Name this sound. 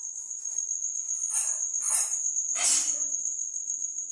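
kitchen utensils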